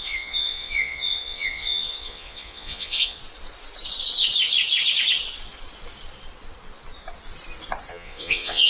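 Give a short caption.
Small birds chirping and trilling, call after call, over a faint steady hiss.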